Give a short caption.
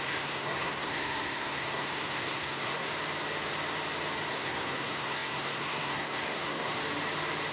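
Freshly rebuilt V-type engine running steadily on a test stand after its rebuild, loud and even.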